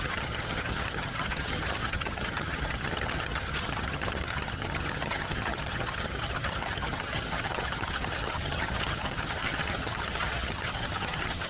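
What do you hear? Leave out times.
Steady rain falling, an even hiss with scattered louder drops ticking through it.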